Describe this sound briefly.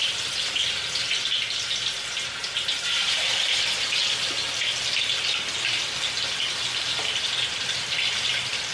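Chicken pieces deep-frying in hot oil in a wok: a steady, dense sizzle with fine crackling.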